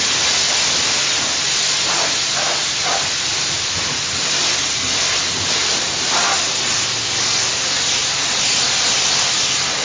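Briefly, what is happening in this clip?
High-pressure wand of a D&S self-serve car wash spraying onto a car's body: a steady, loud hiss with a faint low hum beneath it.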